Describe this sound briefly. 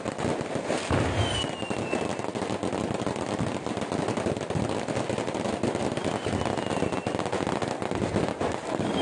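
Aerial fireworks going off in a dense barrage: continuous crackling and popping of bursting stars, with a few short falling whistles through it.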